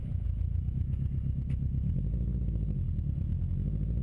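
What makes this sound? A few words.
car engine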